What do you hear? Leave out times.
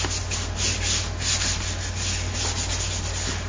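Scrub pad rubbing Firestone QuickPrime Plus primer onto an EPDM rubber membrane.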